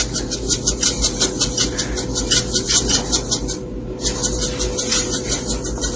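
Pepper grinder being twisted by hand: a steady run of quick gritty clicks, about five or six a second, with a short pause about three and a half seconds in.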